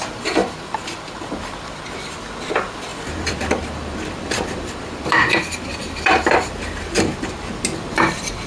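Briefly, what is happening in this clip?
A bench-mounted electric cutting tool machining cherry barrel staves, with a shop vacuum on its dust hose; the motor tones drop in pitch under load and steady out.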